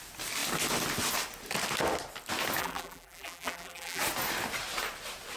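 A thump as a shopping bag is set down on the floor, followed by irregular crinkling and rustling of plastic bags and packaging as decorations are taken out and laid on the rug.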